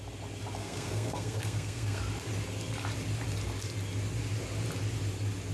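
Kulambu simmering in a clay pot while a wooden spoon stirs it, with a few faint light knocks of the spoon against the pot, over a steady low hum.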